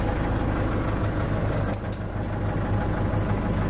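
Nissan Navara pickup's engine idling steadily while the truck stands in reverse gear.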